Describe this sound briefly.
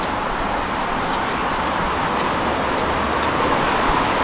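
Road traffic noise in a city street: a steady wash of passing cars, swelling and easing a little.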